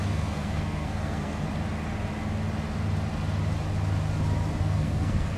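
Diesel freight locomotive approaching at a distance, its engine a low steady hum under a steady hiss.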